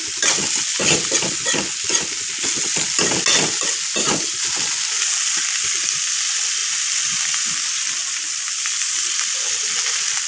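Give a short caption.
Chopped cabbage, potato and green beans sizzling in oil in a metal kadai while a metal spatula stirs them, clicking and scraping against the pan.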